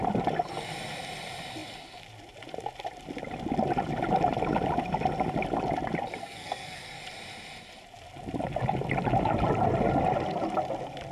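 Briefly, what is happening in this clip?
Scuba diver breathing through a regulator: a short hissing inhale.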